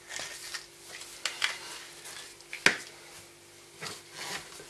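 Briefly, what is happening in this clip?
Clear plastic BlenderBottle GoStak storage containers being handled: irregular clicks and knocks of hard plastic against plastic, many in quick succession, with pauses between, over a faint steady hum.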